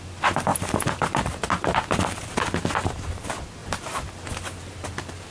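A rapid, irregular run of light clicks and taps starting about half a second in, densest for two or three seconds and then thinning out to a few scattered taps.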